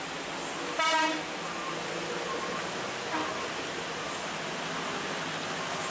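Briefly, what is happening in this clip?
Heavy rain hissing steadily on the road.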